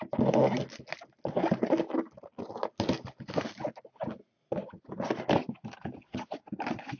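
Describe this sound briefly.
Foil wrapper of a Topps Chrome trading-card pack crinkling and tearing as it is opened by gloved hands, with the cards inside handled and shuffled.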